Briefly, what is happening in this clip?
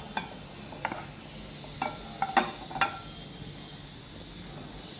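A spatula scraping and knocking in a frying pan as stir-fried noodles are pushed out into a glass bowl, with scattered knocks and a faint steady sizzle underneath.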